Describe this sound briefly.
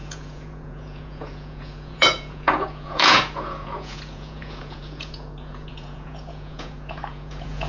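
Metal forks clinking and scraping against ceramic dinner plates.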